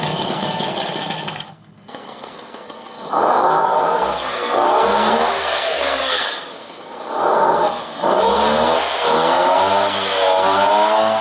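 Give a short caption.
Mobylette moped's single-cylinder two-stroke engine running just after its ignition timing was set.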